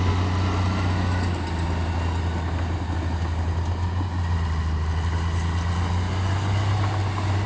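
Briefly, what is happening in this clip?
Bulldozer diesel engine running steadily with a deep, continuous drone. Its pitch shifts in steps a few times as the load and throttle change.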